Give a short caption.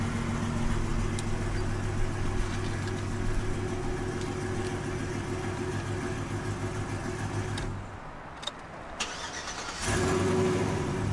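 Pickup truck engine idling with a steady hum.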